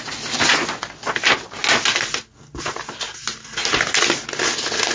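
Paper crinkling and rustling as it is handled and wrapped around an object, in a run of irregular crackles with a couple of short pauses.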